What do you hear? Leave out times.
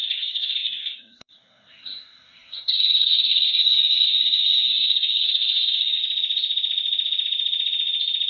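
Female ashy tailorbird giving its long rapid trill ('ngetir').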